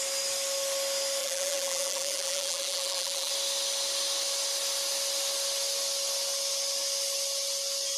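Workshop dust extractor running at full speed, a steady whine over rushing air, with the Axminster AT406SS scroll saw running alongside.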